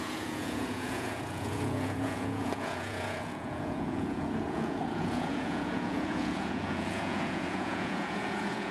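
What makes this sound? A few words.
truck engine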